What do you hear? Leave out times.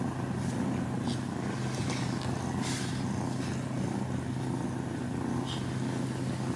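Domestic cats purring steadily at close range while curled up together during grooming, with a few faint clicks and rustles of movement.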